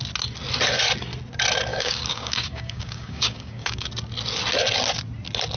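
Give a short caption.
Fingerboard wheels rolling and scraping over a rough brick and concrete ledge, broken by many sharp, irregular clacks of the deck popping, hitting and landing on the surface.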